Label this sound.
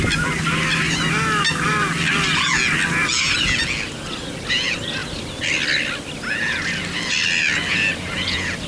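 wildfowl flock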